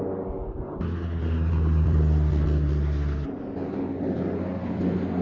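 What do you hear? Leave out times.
MQ-9 Reaper's turboprop engine and pusher propeller droning as the aircraft flies past low overhead.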